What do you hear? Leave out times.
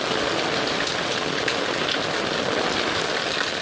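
Torrential rain pouring steadily onto a paved lane and the surfaces around it, a dense, unbroken hiss of heavy rainfall.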